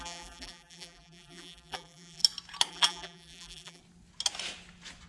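Combination wrench clinking against metal while the bolts of a toothed drive pulley are fitted and tightened on an engine: three sharp clinks about two to two and a half seconds in, and a couple more near the end.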